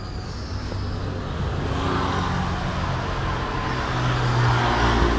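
Road traffic passing: a motor vehicle's engine hum swelling and loudest near the end.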